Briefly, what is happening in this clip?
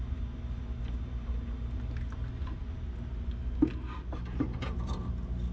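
Pliers clinking and knocking on a water strainer's metal fittings as it is worked loose, a dozen or so sharp knocks at uneven intervals, over a steady low machine hum.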